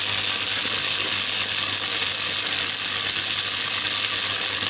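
Electric arc welding on a turbo exhaust manifold: a steady crackling sizzle from the arc with a low hum underneath, running without a break.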